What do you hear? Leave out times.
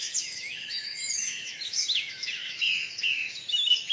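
Many birds chirping and singing at once: a dense chorus of quick, high, overlapping calls.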